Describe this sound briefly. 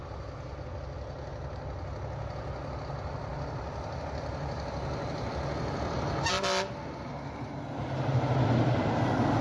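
Fire engines on an emergency run.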